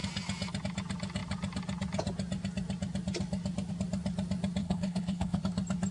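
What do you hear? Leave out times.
Small fishing boat's inboard diesel engine chugging steadily as the boat motors past.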